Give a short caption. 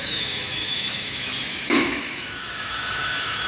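Small electric motors and rotors of two toy RC helicopters whining steadily, the pitch stepping up and falling back several times as the throttle changes.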